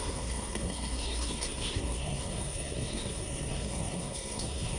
Hawaiian Islands, USA - Bonin Petrel Soundscape
Sand Island ... Midway Atoll ... On the path to the All Hands Club ... Sand Island ... Midway Atoll ... recorded in the dark ... open lavalier mics ... calls and flight calls of Bonin Petrel ... calls and bill claps from Laysan Albatross ... white tern calls ... cricket ticking away the seconds ... generators kicking in and out in the background ...
United States, March 2012